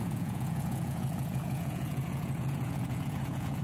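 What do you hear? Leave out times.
Car engine idling steadily close by, a low, even rumble.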